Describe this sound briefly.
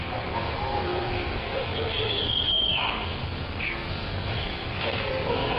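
Wild birds calling in the forest over a steady hiss.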